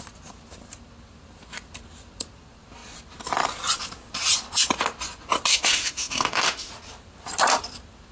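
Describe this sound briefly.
A paper page of a picture book being turned by hand.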